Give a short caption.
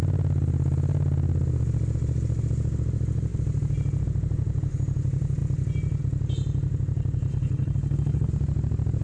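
Yamaha MT-07's parallel-twin engine running under the rider.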